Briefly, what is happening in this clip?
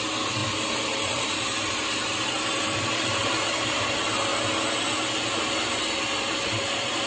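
An electric motor-driven machine runs steadily and evenly.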